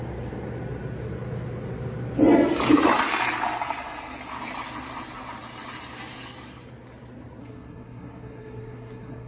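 Toilet flushing with mineral oil in place of water, driven by a Sloan Dolphin flushometer. A sudden loud rush starts about two seconds in and runs strongest for a second or so, then carries on more quietly as the oil swirls down and tapers off about six and a half seconds in.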